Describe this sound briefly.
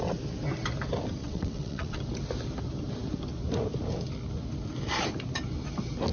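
Irregular light clicks and knocks of a hand tool with a 10 mm hex bit being fitted to and worked on a rear differential drain plug to crack it loose.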